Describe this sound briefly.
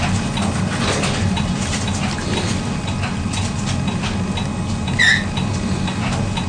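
Puppy and kitten play-fighting on a blanket-covered couch.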